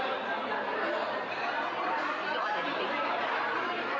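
Indistinct background chatter of many diners talking at once in a restaurant dining room, steady throughout, with no single voice standing out.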